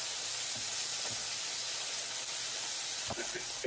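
Pork belly and beef sizzling on a tabletop griddle, a steady frying hiss. Near the end there are a couple of light clicks, then a brief vocal sound falling in pitch, the loudest moment.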